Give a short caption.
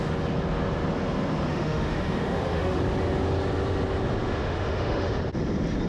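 A boat's outboard motor running at speed, with wind rushing over the microphone.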